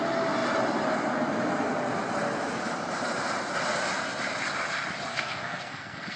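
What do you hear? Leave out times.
Airbus A380 landing, its four Rolls-Royce Trent 900 turbofan engines making a steady rushing roar as it passes.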